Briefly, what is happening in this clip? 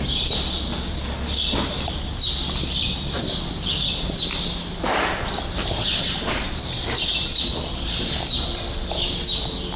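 Small birds chirping over and over in short, high chirps, with a few scattered knocks and scuffs from a saddled horse's hooves and tack as it is handled.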